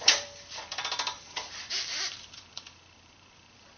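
Light metallic clicking from a half-inch wrench and long socket extension being fitted and worked on a starter mounting bolt: a sharper click just after the start, a quick run of ticks about a second in, and a few more near two seconds before it dies away.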